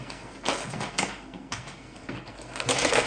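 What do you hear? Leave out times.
A hand-twisted spice grinder grinding.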